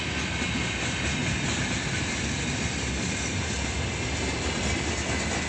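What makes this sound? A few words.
freight train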